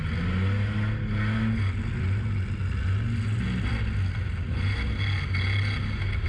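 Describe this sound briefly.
Fullsize demolition derby car's engine running hard, heard from inside the car, its pitch rising and falling repeatedly as the driver revs it up and lets off.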